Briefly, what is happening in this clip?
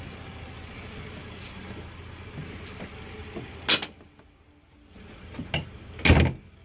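A car engine idling with the hood open, with scattered light clicks from handling under the hood.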